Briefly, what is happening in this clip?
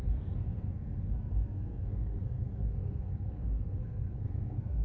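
Car engine idling, a steady low rumble heard from inside the parked car's cabin.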